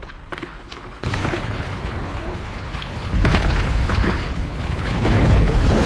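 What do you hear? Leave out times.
Glacier ice calving and collapsing: a continuous deep rumble with a hiss of falling ice and spray.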